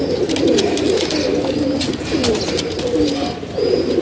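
Domestic pigeons cooing: several low, warbling coos overlapping without a break, with a few faint clicks among them.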